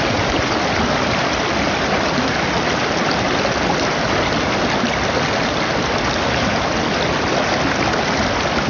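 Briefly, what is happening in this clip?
A shallow, clear stream babbling over and between stones: a steady rush of running water with small riffles.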